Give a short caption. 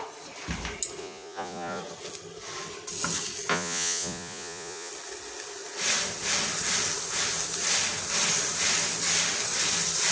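Butter sizzling and frying on a hot iron tawa under a paratha, with repeated scraping strokes as the butter is spread and the paratha is pressed and turned on the griddle.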